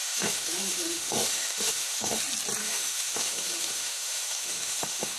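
Sliced onions sizzling as they fry in mustard oil in a black kadhai, stirred with a kitchen knife. The blade clicks and scrapes against the pan several times, several strokes in quick succession near the end.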